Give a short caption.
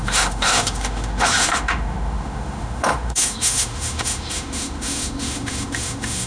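Hand-cleaning of a steel bicycle frame with degreaser.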